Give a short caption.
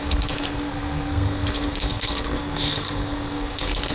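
Computer keyboard being typed on, in short irregular runs of key clicks with pauses between words. Under it is a steady low hum.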